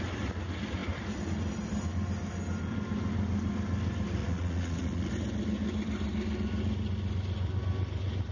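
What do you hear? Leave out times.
Freight train passing close by.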